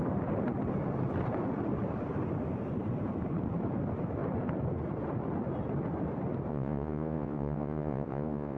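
Steady wind rush buffeting the microphone on a small motorcycle riding at speed on a highway, with road noise mixed in.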